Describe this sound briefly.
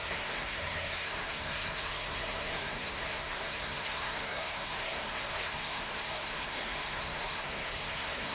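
Large sawmill band saw running and ripping a squared timber beam: a steady, even hiss with a constant tone underneath.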